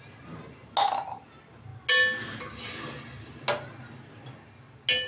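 A metal spoon knocking against a steel cooking pot while the contents are stirred: about six sharp clinks that ring briefly, the last three close together near the end.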